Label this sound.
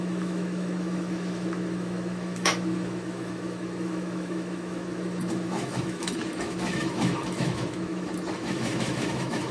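sewing machine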